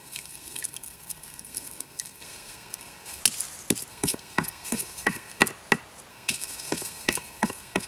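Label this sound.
stone pounding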